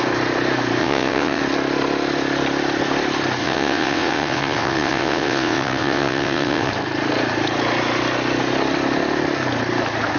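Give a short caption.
ATV (quad) engine running on the move at a fairly steady speed, its pitch holding with small dips and rises, over a constant rush of noise.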